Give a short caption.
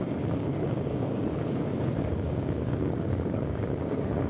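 Steady rush of wind and road noise on the microphone of a moving motorcycle, with the engine buried in it, riding on along a concrete road.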